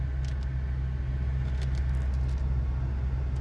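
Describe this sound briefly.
Steady low drone of a vehicle's engine and road noise heard from inside the cab while driving, with a few faint ticks and rattles.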